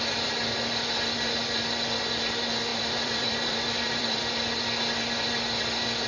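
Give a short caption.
KitchenAid K400 blender running its smoothie program, its motor holding one steady speed as it pulverizes almonds and strawberries in water.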